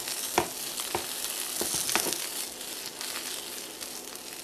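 Chicken pieces sizzling steadily in hot oil in a nonstick frying pan, fried golden and cooked through, with a fork clicking against the pan as they are turned. A sharper knock comes just before the end.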